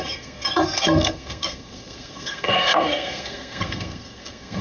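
A marble tile being set down and slid against the fence on a tile wet saw's metal sliding table, with the saw not running: a handful of sharp clinks and knocks over the first three seconds.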